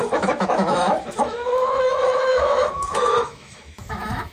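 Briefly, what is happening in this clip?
A flock of hens clucking and squawking, with many short calls throughout.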